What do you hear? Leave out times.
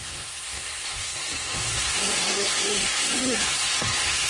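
Fried chicken cubes and sautéed bell peppers sizzling in a frying pan.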